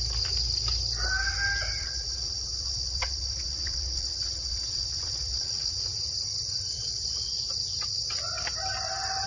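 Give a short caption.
Steady high-pitched insect chorus, crickets or cicadas.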